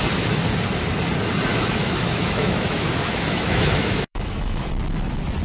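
Storm wind and heavy rain blowing in a dense, steady rush, with wind buffeting the microphone. Nearly four and a half seconds in it cuts off for an instant and comes back slightly quieter, with more low wind rumble.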